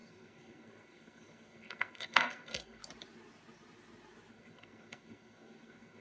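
Small plastic liquid-lipstick tube and its packaging being handled and set down: a short run of clicks with one sharp clack about two and a half seconds in, then a few faint ticks, over a low room hum.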